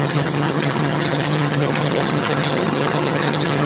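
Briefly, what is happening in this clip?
Automatic car wash machinery running.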